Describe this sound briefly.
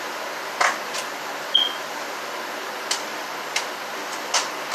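Scattered sharp clicks and taps over a steady hiss.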